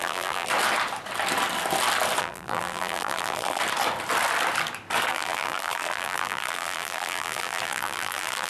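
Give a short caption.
Baking parchment crinkling and rustling as hands crumple it and press it into a round metal springform cake tin, in irregular handfuls with short pauses.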